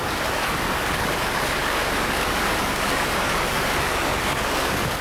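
Fast-flowing floodwater rushing along a flooded street, a steady, even rush of water.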